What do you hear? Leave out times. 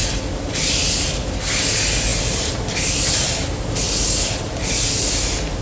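A folded paper towel pad held against a figured maple bowl spinning on a wood lathe, rubbing on finish.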